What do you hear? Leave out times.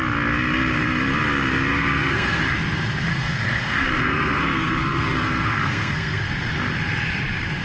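Motocross dirt bike engine heard from on board, revving hard under racing load, its pitch climbing and falling again and again as the rider throttles up, shifts and backs off through the corners.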